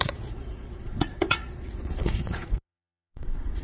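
A few light metal clinks and taps of hand tools being handled, spaced irregularly over the first three seconds. The sound cuts off abruptly about three seconds in, and a steady low hum follows.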